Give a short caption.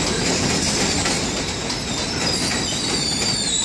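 An R62A subway train running into an elevated station: steady rumble and clatter of steel wheels on the rails.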